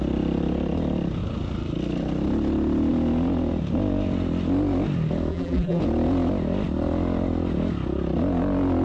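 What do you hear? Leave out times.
Dirt bike engine running while riding a single-track trail, its pitch rising and falling with the throttle.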